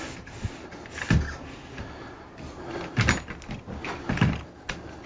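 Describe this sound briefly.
Handling of a Smallrig AD-01 video tripod and its head.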